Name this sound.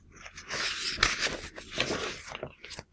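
book pages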